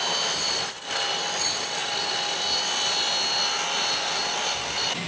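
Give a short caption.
Makita sliding miter saw with an 8-inch metal-cutting blade cutting through aluminum extrusion, the blade under load with steady high ringing tones over the motor.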